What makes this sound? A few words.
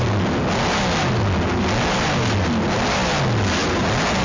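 motorcycle engine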